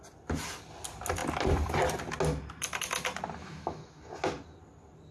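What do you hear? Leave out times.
Clicky blue switches of an RII mechanical gaming keyboard being pressed in irregular clusters of sharp clicks.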